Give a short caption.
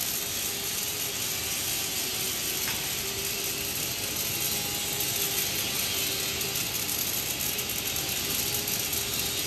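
Dual-torch automatic pulsed gas metal arc welder laying a downhill weld around a steel pipe joint: the arcs give a steady crackling buzz, with a constant hum underneath.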